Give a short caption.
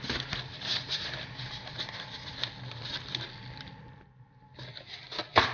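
Plastic parts bags crinkling and rustling as boxed and bagged car parts are handled with gloved hands, with irregular clicks and knocks of cardboard boxes being picked up and set down. A low steady hum runs underneath.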